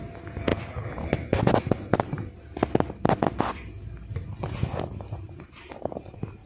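Tabby cat grooming itself up close, its tongue licking and nibbling at its fur: runs of quick wet clicks, densest in two bursts about one and a half and three seconds in, then softer licking.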